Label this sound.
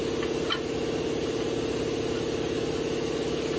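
machine hum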